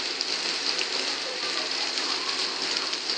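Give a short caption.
Onions and green capsicum sizzling steadily as they stir-fry in hot oil in a steel wok, with a steel spoon now and then clinking and scraping against the pan as they are stirred.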